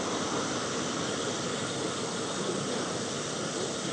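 Steady, even hiss of outdoor background noise with no distinct events.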